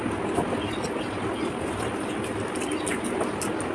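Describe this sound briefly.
Fingers mixing rice and curry on clay plates, with chewing: many small wet clicks and squishes over a steady background hiss.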